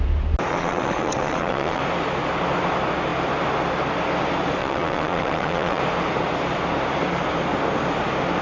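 Wind buffeting the microphone on a ferry deck for about a second, then after a cut a steady rush of wind and sea water.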